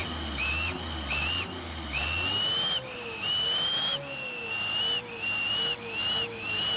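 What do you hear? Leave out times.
An aluminium turbo-sound whistle clipped onto a truck's exhaust tip shrills with each throttle blip of the engine, every blip giving a short whistle that rises in pitch, like a turbo spooling.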